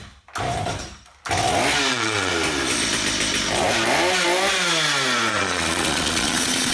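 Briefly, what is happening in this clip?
A two-stroke chainsaw, just cleared of flooding, is pull-started with the choke off and the throttle held wide open. Two pulls of the starter cord come first.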